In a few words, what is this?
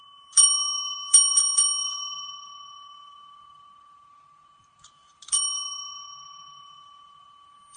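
desk bell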